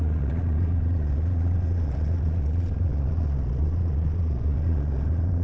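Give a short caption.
Snowmobile engine running steadily as the sled travels over snow, heard close from the sled itself.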